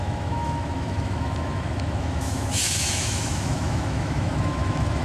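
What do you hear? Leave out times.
KAI CC 206 diesel-electric locomotive running as it hauls a passenger train past, a steady low rumble.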